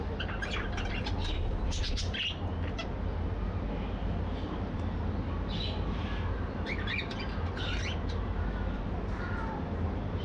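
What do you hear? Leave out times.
A flock of budgerigars chirping and chattering.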